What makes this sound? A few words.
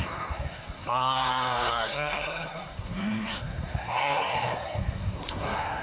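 sheep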